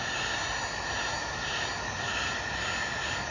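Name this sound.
heat gun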